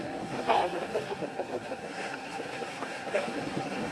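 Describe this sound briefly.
Rustling and crunching of a plastic bag being shaken and dry leaves underfoot as food scraps are scattered.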